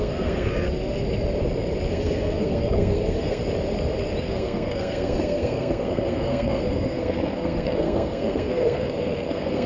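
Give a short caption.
Segway personal transporter's electric drive motors whining as it rides along, the pitch wavering up and down with speed, over a steady low rumble.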